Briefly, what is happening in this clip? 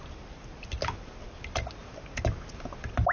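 Oat cream pouring from a carton into a plastic measuring jug.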